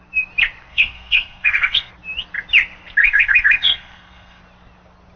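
A songbird chirping: a quick run of short, sharp whistled chirps, some in fast groups of three or four, stopping about three and a half seconds in.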